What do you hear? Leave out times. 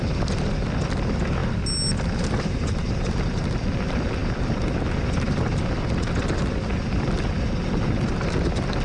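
Steady, loud wind buffeting the microphone with a deep rumble, and faint small clicks scattered through it.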